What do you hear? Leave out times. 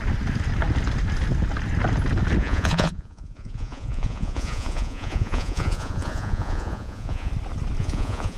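Wind buffeting the microphone on a fast mountain-bike descent, over tyres crunching on dirt and rocks and the bike rattling and knocking over bumps.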